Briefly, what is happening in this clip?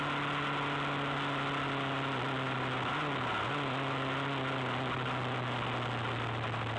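Engine of the vehicle carrying the camera, running steadily at road speed with a constant rush of road and wind noise.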